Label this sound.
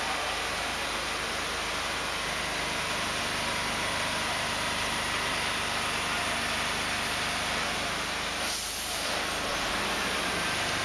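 truck engine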